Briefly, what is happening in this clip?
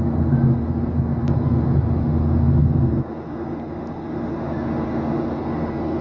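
Steady jet airliner cabin noise: the engines' drone and the rush of air heard from a window seat over the wing.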